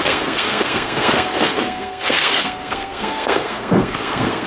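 Woven cotton cover rustling and swishing as it is pulled over a foam crib mattress, with a dull thump about three and a half seconds in as the mattress is laid down on the carpet.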